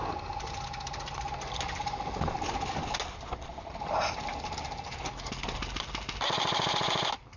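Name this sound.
airsoft gun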